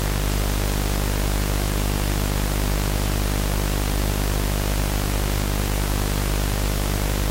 VHS VCR hum B
VHS Hum made in audacity when playing around with frequencies
vcr, vhs, 80s